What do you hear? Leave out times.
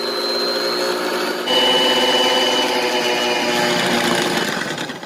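Electric hand mixer running steadily, its twin metal beaters whipping egg whites and sugar into a thick Swiss meringue in a glass bowl.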